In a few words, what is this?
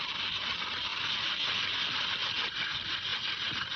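hiss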